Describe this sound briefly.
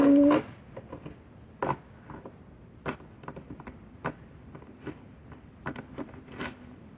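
Scattered light clicks and taps of small plastic toy figures and a stapler being picked up and set down on a hard surface by hand.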